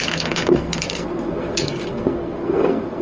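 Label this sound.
spray can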